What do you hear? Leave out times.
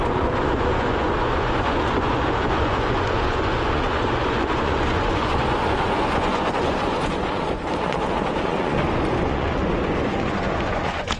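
Wind rushing over the microphone and the tyre rolling on pavement as a Onewheel GT-S rides along, with a thin hub-motor whine that wavers up and down with speed.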